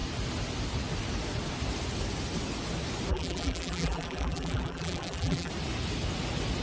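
Self-serve car wash spray wand running on its pre-soak setting, a steady hiss of water jetting onto a car's body panels.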